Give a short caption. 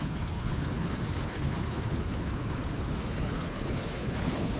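Ocean surf washing and breaking on a sandy beach, a steady rushing noise, with wind buffeting the microphone.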